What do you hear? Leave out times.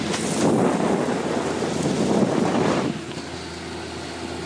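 Wind buffeting the microphone on a moving motorboat, over the steady drone of its engine.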